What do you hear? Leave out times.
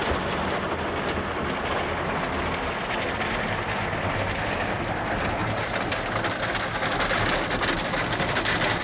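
Automatic car wash water spray and cloth brushes beating on the car, heard from inside the cabin: a loud, steady rush like heavy rain on the roof and glass.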